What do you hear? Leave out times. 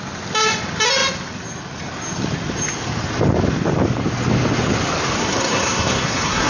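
Street traffic.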